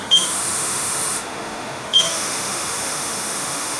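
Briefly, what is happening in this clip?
Pneumatic robot arm moving under a 12.5 kg load.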